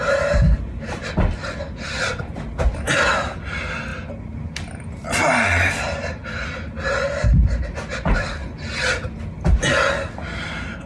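A man breathing hard through a set of dumbbell burpees with curl and press, panting with forceful exhales about once a second. Several dull thumps on the floor come between the breaths, the loudest a little past the middle.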